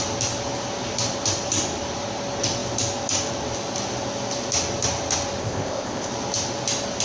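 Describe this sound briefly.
Blacksmith's hammer striking a small red-hot piece of steel on the anvil: light, quick strikes in irregular groups of two to four, over a steady hum.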